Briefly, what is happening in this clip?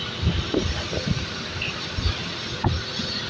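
Oxy-fuel cutting torch cutting through steel plate: a steady hiss from the gas jet with irregular crackling pops as sparks spray from the cut.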